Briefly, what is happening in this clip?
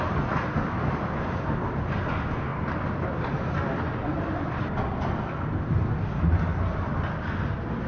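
Hockey rink game noise: a steady rumbling, hissing wash of skates and play.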